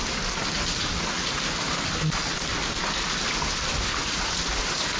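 Water dripping and splashing from the cave rock, a steady spatter of many small drips. A brief low sound about two seconds in.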